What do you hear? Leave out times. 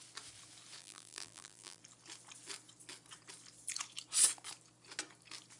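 A person chewing and crunching mouthfuls of food close to the microphone, with many short wet bites and chews.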